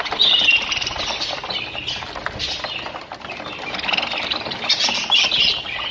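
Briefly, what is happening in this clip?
A flock of budgerigars chirping and chattering in short, overlapping calls, with wings flapping as birds flutter between the feed dishes.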